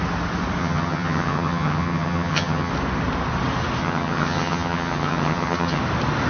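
A steady low motor hum with one sharp click about two and a half seconds in; the sound cuts out abruptly just before the end.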